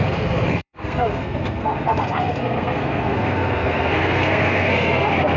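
Indistinct background voices over a steady low outdoor hum, broken by a brief dropout to silence about half a second in.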